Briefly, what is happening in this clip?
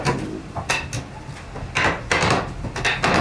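Hand sanding the stool's wooden legs: rough back-and-forth rubbing strokes.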